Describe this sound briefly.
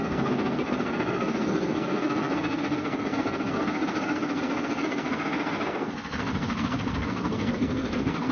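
LMS Royal Scot class 46100, a three-cylinder 4-6-0 steam locomotive, running with its train.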